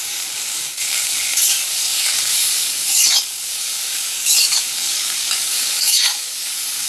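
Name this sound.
frying food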